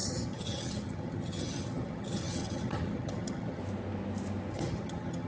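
Knife scraping kernels and juice off a cooked sweet corn cob into a plastic bowl, in repeated rasping strokes, with two sharp clicks of the blade against the bowl about three and five seconds in.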